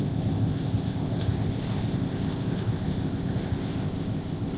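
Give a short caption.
Crickets chirping at night.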